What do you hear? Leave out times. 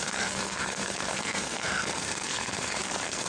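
Light rain pattering close to the microphone: a steady hiss with irregular light ticks. Faint short calls of distant geese come through now and then.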